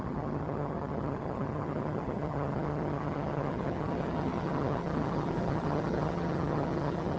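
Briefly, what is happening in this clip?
Strong wind and rough surf rushing, slowly growing louder.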